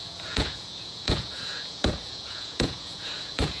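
Gloved punches landing on a freestanding punching bag: five thuds at an even pace, about one every three-quarters of a second.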